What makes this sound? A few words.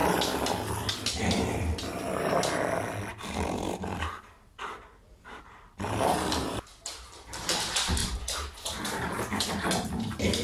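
dog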